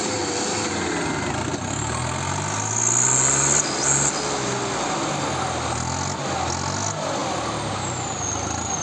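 Diesel tractor engines straining at full load, a Swaraj 855 FE three-cylinder diesel and a Sonalika pulling against each other in a tug-of-war, the engine note wavering up and down as they fight for grip.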